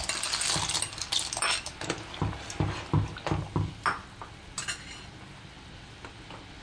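Dry shell pasta poured into a pan of boiling water with a short rush of hissing at the start, then a spoon stirring it and knocking against the pan several times. After that the water bubbles faintly.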